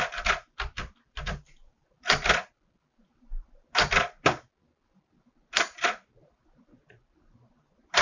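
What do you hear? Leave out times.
Keys of a Clover 810S manual typewriter being struck in short, uneven bursts of a few sharp clacks.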